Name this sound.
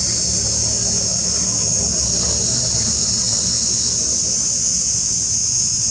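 insects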